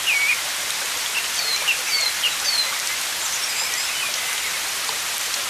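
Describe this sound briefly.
Nature ambience.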